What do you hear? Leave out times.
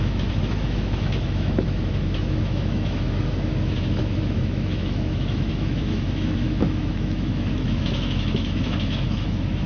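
Thaco Forland truck's diesel engine pulling under load up a steep stony track at low speed, a steady low drone.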